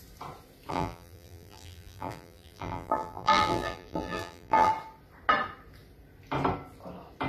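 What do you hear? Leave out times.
Pasta being served from a metal frying pan onto a ceramic plate.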